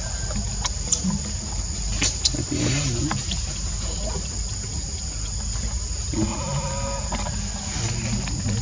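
Macaques making soft sounds, with a short wavering squeaky call about six and a half seconds in, over a steady high-pitched hiss of forest ambience and a few sharp clicks early on.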